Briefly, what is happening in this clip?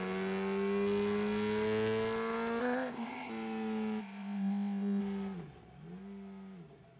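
Suzuki GSX-R1000 superbike's inline-four engine on a full Yoshimura titanium exhaust, pulling steadily up through the revs under load on a dyno run.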